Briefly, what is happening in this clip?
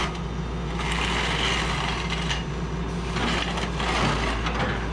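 1991 Hitachi crawler excavator's diesel engine running steadily.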